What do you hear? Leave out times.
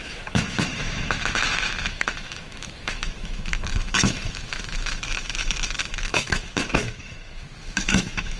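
Fireworks being hand-fired.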